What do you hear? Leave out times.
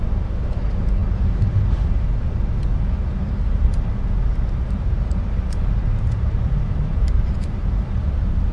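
Scattered light metallic clicks and taps of a hand tool working at a Honda EX5's automatic centrifugal clutch, over a steady low engine-like rumble from a vehicle.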